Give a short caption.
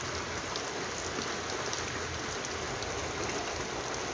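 Steady rain falling: an even hiss dotted with many small drop ticks.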